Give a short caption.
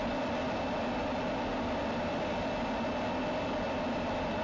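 F-16 fighter jet in flight, its jet engine and airflow heard from inside the cockpit as a steady roar with a thin high whine.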